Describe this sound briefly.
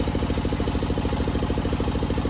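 Large engine-driven table circular saw running steadily, its blade ripping a teak beam. There is an even engine drone underneath.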